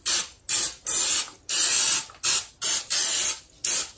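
Aerosol canola oil cooking spray hissing in a run of short bursts, about two a second, some longer than others.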